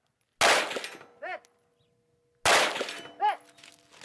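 Two shots from an FK BRNO PSD pistol in 7.5 FK, about two seconds apart. Each is followed about a second later by the ringing clang of a steel target being hit, which hums on briefly.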